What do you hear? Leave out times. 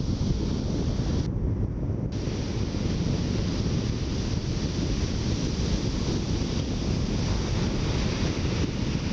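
Ocean surf breaking and washing onto the beach in a steady loud rush, mixed with wind buffeting the microphone.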